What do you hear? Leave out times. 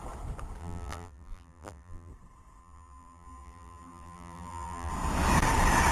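Trains running through stations.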